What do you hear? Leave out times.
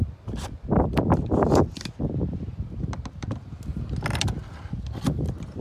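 Wind buffeting the phone's microphone in irregular gusts of low rumble, with scattered clicks and knocks from the phone being handled.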